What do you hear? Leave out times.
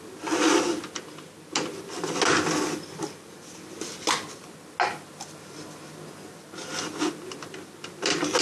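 Plastic parts of a Pie Face game toy being handled: irregular rubbing, clacks and clicks in short bursts.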